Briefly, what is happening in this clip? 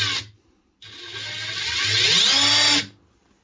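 Parkside Performance PDSSAP 20-Li B2 cordless impact driver with brushless motor spinning a bit with no load.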